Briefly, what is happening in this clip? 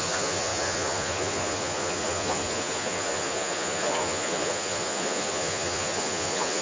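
Steady hiss of flowing creek water under a high, even insect buzz.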